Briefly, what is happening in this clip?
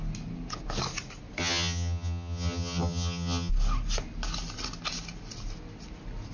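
Pokémon trading cards being flipped through by hand, card slid behind card, giving soft scattered clicks and rustles of card stock.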